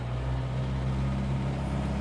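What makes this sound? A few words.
car engine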